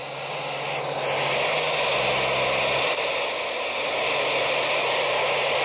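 Static hiss from a ham radio receiver tuned to the ISS's 2-metre FM voice downlink: a steady rush of noise with no voice coming through, the sign that no signal is being received at that moment.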